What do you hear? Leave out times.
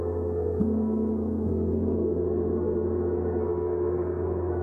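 A 70 cm Tibetan gong ringing.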